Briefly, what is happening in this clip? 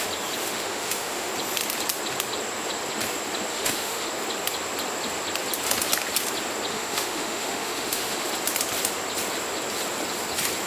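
Steady rush of a flowing river, with frequent short crackling rustles as bundles of cut fern fronds brush through dense fern undergrowth.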